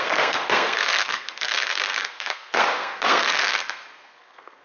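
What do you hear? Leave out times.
Aerial fireworks shells going off one after another, each sharp bang trailing away.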